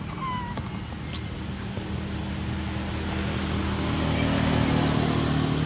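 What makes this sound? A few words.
vehicle engine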